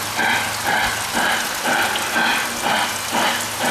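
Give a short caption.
Steam chuffing from the onboard sound system of a Lionel Legacy O scale Pennsylvania J1a 2-10-4 model locomotive running along its track.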